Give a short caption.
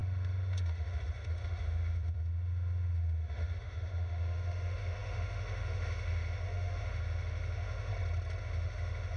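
Yamaha Grizzly 600 ATV's single-cylinder engine running at low speed with a steady low hum, the note easing off and picking up again a few times.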